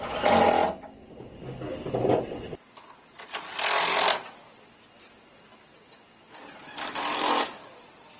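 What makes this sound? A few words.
machine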